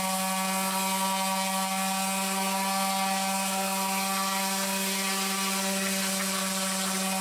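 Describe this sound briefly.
Random orbital sander running steadily, its pad sanding across the cast-iron table of a Bridgeport milling machine to knock down the high spots. A constant low hum with a stack of overtones, unbroken throughout.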